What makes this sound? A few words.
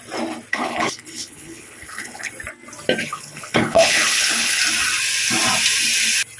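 water tap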